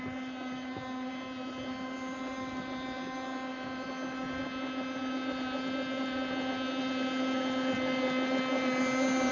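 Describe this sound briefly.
RC airboat's nitro glow engine, mounted on a pylon and driving an air propeller, running flat out at one steady high pitch.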